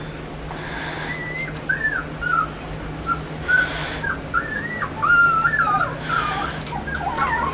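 Three-week-old Siberian Husky–Border Collie cross puppy whimpering faintly: a string of short, high squeaky whines, some bending up and down, from about one and a half seconds in until near the end.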